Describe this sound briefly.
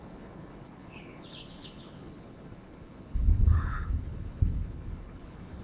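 Forest ambience.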